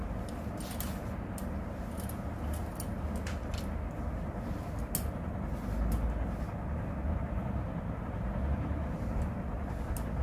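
Steady low background rumble, with scattered faint clicks and ticks.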